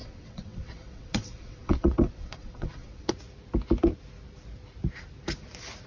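Miniature star stamp tapped onto an ink pad and pressed onto card stock: a run of light knocks, some single and some in quick groups of two or three, every second or so.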